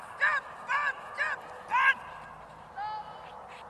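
A run of short, evenly spaced animal calls, about two a second, that stops about two seconds in, followed by one more call near three seconds.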